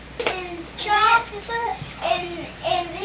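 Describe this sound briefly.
A young child's high voice singing a few short phrases, with held notes between brief pauses.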